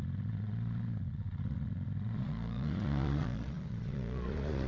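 Side-by-side UTV engine running at low revs, then revved up and back down twice in short throttle pulls.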